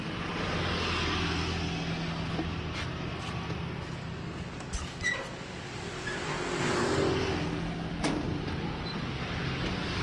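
Honda Scoopy motor scooter's single-cylinder engine running at idle, a steady low hum, while vehicles pass on the street and swell and fade a few times. A couple of sharp clicks sound near the middle.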